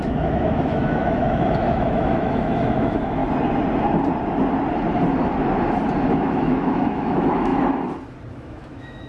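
Cabin running noise of a Škoda Varsovia metro train, a loud rumble with a whine, as it rolls into a station. About seven and a half seconds in it drops away sharply as the train comes to a stop, leaving a low hum.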